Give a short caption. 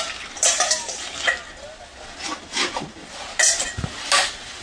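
Stainless steel bowl clinking and knocking while handfuls of fresh basil leaves are handled and dropped into a blender jar, in scattered short knocks.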